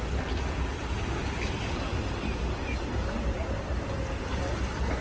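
Harbour water lapping against a sandstone seawall over a steady low rumble.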